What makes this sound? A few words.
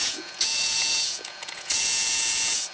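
electric screwdriver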